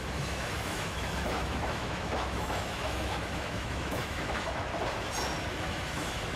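Freight train of mineral hopper wagons rolling past close by: a steady, loud rumble of steel wheels on rail, with the clatter of wheels over rail joints and a faint high wheel squeal here and there.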